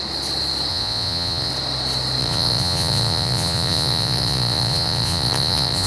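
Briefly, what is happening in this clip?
Steady, unbroken chorus of crickets trilling high.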